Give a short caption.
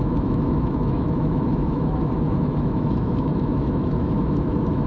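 Steady cabin noise inside a jet airliner during its descent: the engines and rushing air make an even rumble, with a faint steady higher hum over it.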